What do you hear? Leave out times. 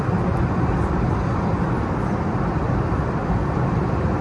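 Steady, unbroken cabin noise inside an Airbus A380 airliner, a constant low drone of airflow and engines.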